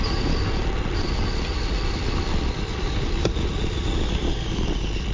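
Wind rumbling over a foam-covered action-camera microphone with road noise from a bicycle riding on a road. A faint high whine slowly falls in pitch, and there is a single click about three seconds in.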